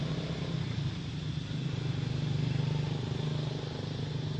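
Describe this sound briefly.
A steady low rumble like a running engine.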